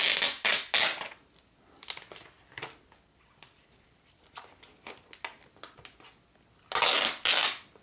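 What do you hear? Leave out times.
Plastic protective wrap crinkling and rustling as hands peel it off the metal back of a Google Pixel C tablet.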